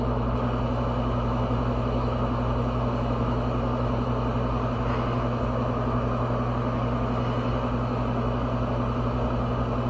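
A steady low mechanical hum with a constant drone, and a faint tap about five seconds in.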